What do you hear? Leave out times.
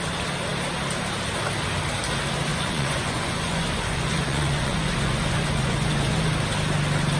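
Heavy rain pouring steadily.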